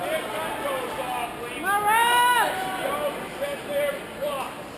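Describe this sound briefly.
Spectators' voices echoing in a large indoor track arena, a steady mix of calls and chatter from people cheering on runners.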